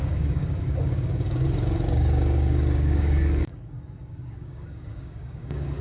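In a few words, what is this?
background noise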